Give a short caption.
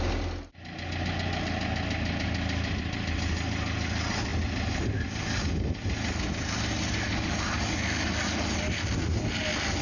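Diesel farm machinery engines running steadily.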